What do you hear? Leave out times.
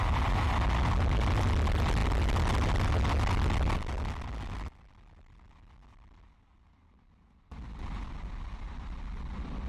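Starship SN11's three Raptor engines firing on ascent, a loud steady roar with heavy low rumble, heard through the livestream feed.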